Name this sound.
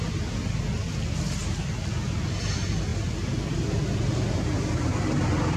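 ambient noise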